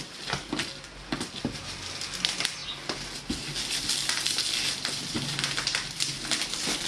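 Bubble wrap and plastic packaging being cut with a box cutter and torn open by hand, crinkling with many small crackles.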